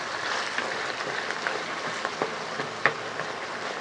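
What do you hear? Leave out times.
Chile-marinated ground beef frying in hot oil in a clay cazuela: a soft, steady sizzle with scattered faint crackles.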